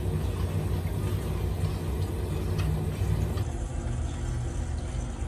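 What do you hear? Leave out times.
Water running from a bathroom tap into a sink, with splashing as a baby monkey is washed.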